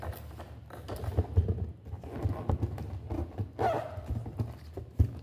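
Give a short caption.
Cardboard box being handled and opened: irregular knocks, thumps and rustles.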